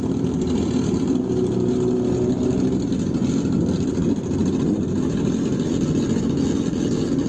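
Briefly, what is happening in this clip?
Yamaha R6's inline-four engine running through an Akrapovic megaphone exhaust, holding a steady idle.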